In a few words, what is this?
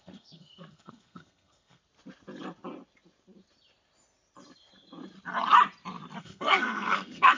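dog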